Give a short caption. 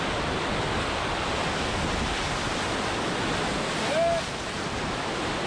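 Big-river whitewater rushing and crashing around a rowed raft as it runs a rapid at high flow (about 30,000 cfs), steady and loud throughout, with wind buffeting the microphone.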